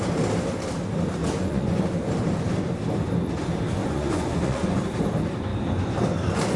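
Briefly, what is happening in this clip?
Alstom Citadis tram running on rails, heard from inside the cab: a steady low rumble of wheels and running gear, with a couple of faint clicks as the wheels roll over track joints and crossings.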